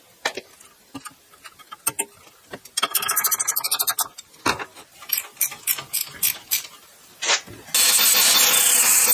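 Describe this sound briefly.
Scattered knocks and clatter of metal parts being handled and fitted.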